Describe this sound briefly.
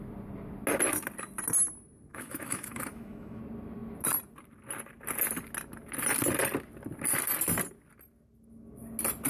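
A pile of loose steel screws, bolts and old hand tools clinking and rattling as a hand rummages through them in a plastic crate.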